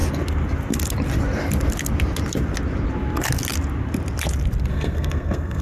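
Scattered clicks, knocks and light clatter from someone clambering over a derelict boat's deck and handling its rusty fittings, the loudest knock about three seconds in, over a steady low rumble.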